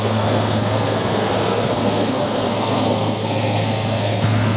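Heavy diesel engine of a Wirtgen tracked road-milling machine running loud and steady, with a constant deep hum under a dense mechanical noise.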